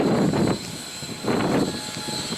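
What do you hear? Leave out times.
Heavy steel snow chains for a snowplow's tyres clanking and scraping on the concrete as they are handled and fitted, in irregular bursts over a steady high whine.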